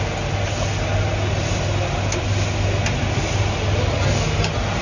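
Steady low engine hum, with two faint clicks a little past two and three seconds in.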